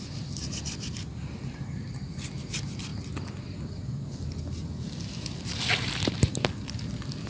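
A small knife scraping the pulp out of a halved grapefruit rind, in faint, irregular rasping strokes. A louder stretch of scraping and a couple of sharp clicks come about five and a half seconds in.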